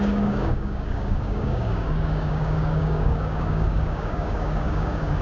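A motor vehicle's engine running with a steady low hum over a rumble, its pitch stepping down about one and a half seconds in.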